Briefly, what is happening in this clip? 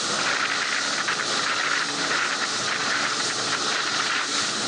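Steady rushing hiss of wind and water streaming past a motorboat under way through choppy water, with a faint engine drone underneath.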